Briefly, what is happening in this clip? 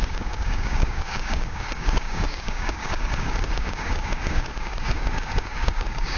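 Wind buffeting the microphone of a camera riding on a road bicycle at speed: a loud, steady low rumble with a constant patter of small rattles from road vibration.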